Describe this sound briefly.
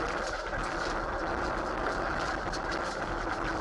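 Mitsubishi Lancer Evolution VII Group A rally car's turbocharged four-cylinder engine driven hard on a gravel stage, heard from inside the cabin, its pitch rising and falling with the throttle and gear changes. Gravel and small stones tick and rattle against the car throughout.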